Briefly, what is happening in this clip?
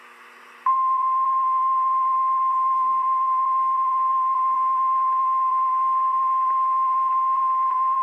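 Emergency Alert System Special Marine Warning tones: two short screeching SAME data bursts of the alert header.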